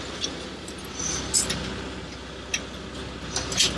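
Light metallic clinks of a steel hitch pin and its small safety chain being handled and worked into the winch's lower hitch bracket: a few scattered clinks, the loudest near the end.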